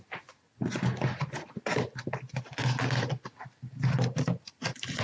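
Cardboard flaps of a large taped shipping box being pulled open and bent back: irregular scraping and rustling, loudest near the end.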